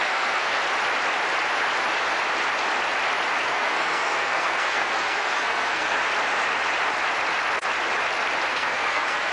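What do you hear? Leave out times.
A large audience applauding: one long, steady round of clapping.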